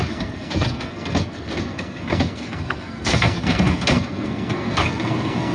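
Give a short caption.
Heil front-loader garbage truck with a Curotto Can tipping a cart.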